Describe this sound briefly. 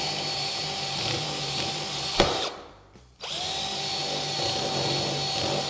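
Cordless drill running steadily with its bit in the star-drive head of a GRK R4 screw in pressure-treated lumber, driven hard to try to strip the head out; the head holds without stripping.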